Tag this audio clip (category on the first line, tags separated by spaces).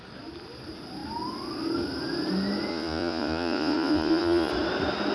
Soundscapes > Urban
rail tram tramway